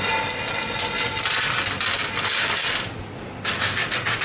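Hot caramelised nut mixture for nougatine sliding out of a frying pan onto parchment paper on a baking tray, a soft rustling hiss, followed near the end by a run of light scrapes and clicks as a spatula spreads it out.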